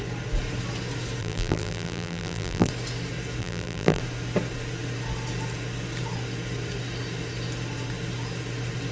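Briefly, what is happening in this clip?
A silicone spatula stirring a thick ground-beef and green-bean mixture in a skillet, with scattered taps and scrapes against the pan, over a steady low hum.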